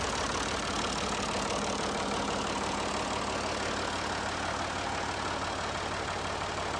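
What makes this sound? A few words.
tractor engine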